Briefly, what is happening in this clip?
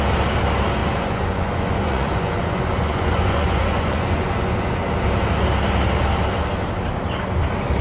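A bus driving along, heard from inside its cabin: a steady low engine drone with road noise.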